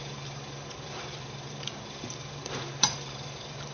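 Boiled pili nuts being picked apart by hand: a few faint clicks of shell, then one sharp crack about three seconds in, over a steady low hum.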